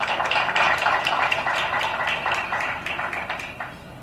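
A crowd applauding, a dense patter of many hands clapping that tapers off near the end.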